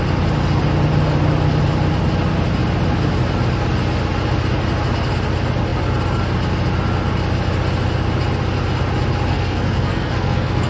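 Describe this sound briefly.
Freight train cars, refrigerated boxcars, rolling past at close range with a steady low rumble of wheels on the rails.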